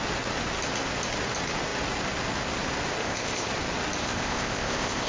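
Low hiss with a few faint, scattered clicks from a computer keyboard and mouse.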